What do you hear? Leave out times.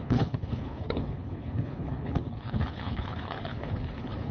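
Aerial firework shells bursting with sharp bangs.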